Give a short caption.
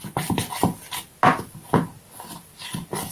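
Metal utensil scraping and clicking irregularly against a plastic bowl while stirring white glue and cornstarch into a thick, crumbly paste for slime.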